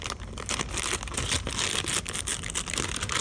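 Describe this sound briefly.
Tissue paper stiffened with dried starch glue being peeled off a clear plastic sheet, crackling and crinkling as it comes away.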